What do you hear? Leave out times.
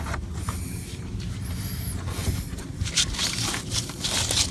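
Handling noises from a rubber EZ Lip bumper lip being pressed onto a car's front bumper: scattered scrapes, crinkles and taps, with two longer scraping, tearing stretches, over a steady low rumble.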